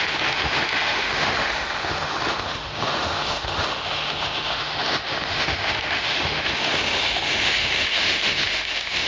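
Clear plastic wrapping crinkled and rubbed by hand close to the microphone: a continuous fine crackling, a little stronger near the end.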